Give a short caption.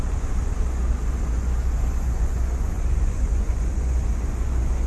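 Steady low rumble of city street traffic at a busy intersection, with no single distinct event standing out.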